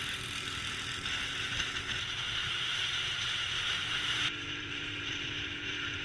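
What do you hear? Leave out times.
A small motorbike being ridden: steady engine hum with road and wind noise. The sound jumps in level and tone several times as the shots change.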